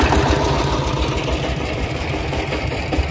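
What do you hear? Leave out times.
Single-cylinder diesel engine of a công nông farm tractor idling with a steady, even chugging.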